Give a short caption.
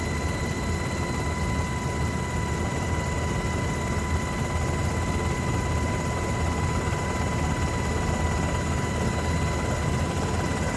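Military helicopter in flight heard from inside the cabin: a loud, steady drone of rotor and engines with a constant high whine over it.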